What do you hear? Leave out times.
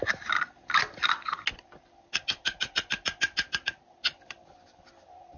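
Hard plastic toy dishes and play food clicking, tapping and scraping against each other as they are picked up and handled.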